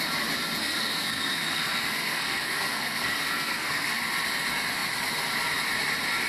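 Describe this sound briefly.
Large sawmill band saw, driven by an electric motor, running at a steady whine while an old timber beam is fed through the blade and resawn.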